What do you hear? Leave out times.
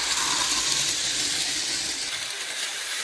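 Märklin HO model train, an F7 diesel locomotive with freight cars, running on metal track: a steady rolling rattle of wheels on the rails that grows louder and fainter as the train circles the layout.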